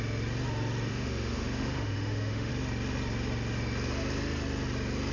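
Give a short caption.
Yamaha Ténéré 700's parallel-twin engine running steadily under way, its pitch shifting slightly a few times.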